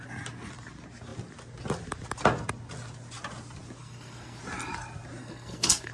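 Scattered knocks, clicks and rustles of hands working at a canvas boat cover and the boat lift's canopy frame, with the loudest knock near the middle and another sharp one near the end.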